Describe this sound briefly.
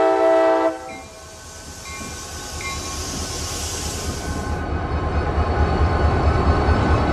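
CSX GP40-2 diesel locomotive's multi-note air horn sounding the grade-crossing signal: two long blasts, a short one and a final long one.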